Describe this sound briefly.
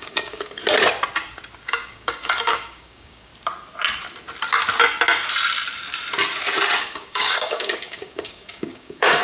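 Handling and opening a metal tin box.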